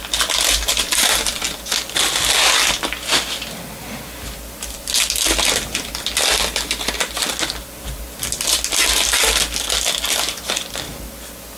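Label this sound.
card pack wrapper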